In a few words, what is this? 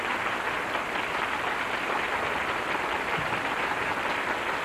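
applause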